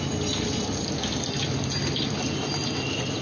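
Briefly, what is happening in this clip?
Hot oil sizzling in a wok as fried chicken momos are drained in a wire strainer held above it.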